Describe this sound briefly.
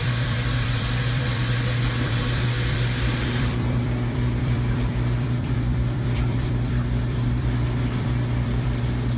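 Steady low hum, constant in level throughout.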